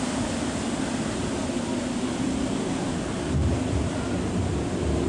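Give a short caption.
Steady rush of falling water from an artificial rainforest waterfall and mist effect: an even hiss with no break.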